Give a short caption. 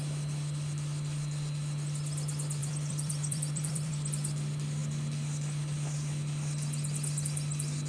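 Aerosol spray-paint can hissing as semi-gloss black is sprayed onto sheet metal in passes, over a steady low hum.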